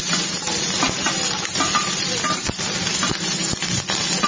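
Freshly added chopped onion sizzling in hot oil in a non-stick frying pan, with scattered clicks of a steel spoon as the onion is scraped off a plate and stirred in.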